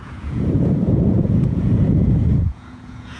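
A person blowing one steady breath through a bubble wand. The breath starts about half a second in, rumbles on the microphone for about two seconds and stops abruptly.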